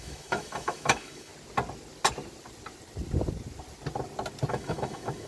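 Steel high-lift jack clanking and clicking against roof-rack mounting brackets as it is lifted and seated into them: irregular sharp metal knocks, a few loud single ones in the first half, then a quicker cluster of smaller clicks.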